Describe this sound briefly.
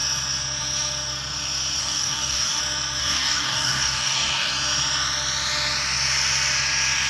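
Large nitro RC trick helicopter flying, its engine and rotors making a steady high-pitched whine.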